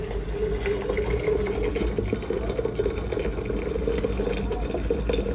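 Water poured in a steady stream from a stainless steel kettle into a small metal teapot, its tone rising slightly as the pot fills.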